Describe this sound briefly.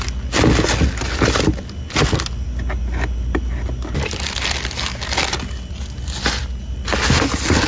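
Clear plastic bags of seed potatoes and onion sets crinkling and rustling in irregular bursts as they are handled in a cardboard box.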